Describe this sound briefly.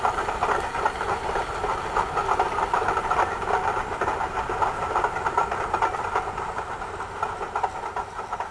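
Model railway locomotive and train rumbling along the track.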